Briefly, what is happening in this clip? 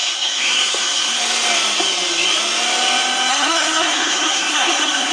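Electric pipe-threading machine running, its die head cutting a thread on a galvanized iron pipe, with a motor whine that rises and falls in slow swells.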